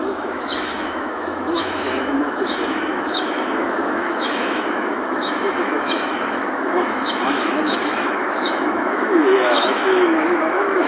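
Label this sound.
bird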